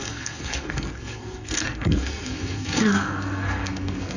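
A large diamond painting canvas with its plastic cover being unrolled and pressed flat by hand on a table: light crinkling and rustling of the film, with one heavier thump about two seconds in.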